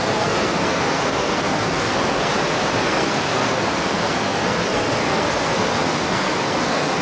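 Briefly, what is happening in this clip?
Whitewater rapids rushing steadily, an even roar of churning water with no breaks.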